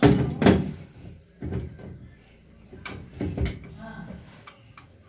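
Chrome wall mixer body knocking and clunking against its wall fittings as it is handled and lined up on the mixer legs: a series of sharp knocks, the two loudest less than half a second apart early on, then several lighter ones.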